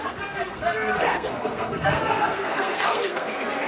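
Several people talking and calling out, their voices overlapping.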